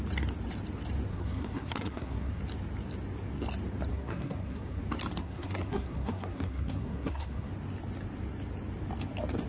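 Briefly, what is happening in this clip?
A dog chewing a crunchy treat right against the microphone, with many irregular sharp crunches over a low hum.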